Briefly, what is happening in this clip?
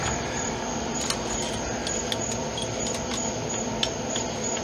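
Scattered light clicks and taps of hand tools on engine parts during a cylinder head teardown, over a steady background hiss.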